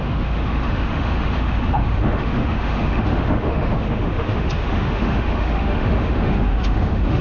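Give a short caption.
Cockpit sound of a Piper J3 Cub's 65-horsepower engine and propeller running, with heavy wind noise, through a three-point crosswind landing and rollout on the runway.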